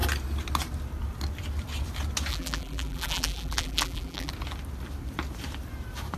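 Cat eating dry kibble from a trough: faint, irregular crisp crunches as it chews.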